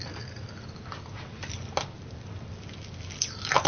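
Pop Rocks candy crackling and popping in a child's mouth as she eats it: scattered small pops, then a denser run of crackles near the end.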